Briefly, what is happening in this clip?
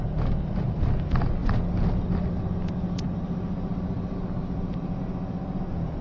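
Diesel engine of a Mack five-ton truck running steadily at highway speed, heard from inside the cab as a low drone with road noise.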